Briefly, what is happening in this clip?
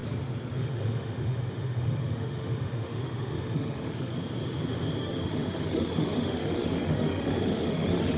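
Electric street tram running past close by.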